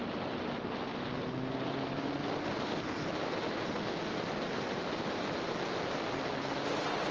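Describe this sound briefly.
Heavy wind rush over the microphone of a motorcycle-mounted camera at road speed. Under it the motorcycle engine is faintly heard.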